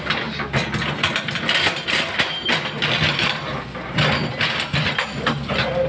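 Caterpillar hydraulic excavator's diesel engine running steadily under load while the bucket digs into soil and stones, with repeated knocks and scraping of steel against earth and rock.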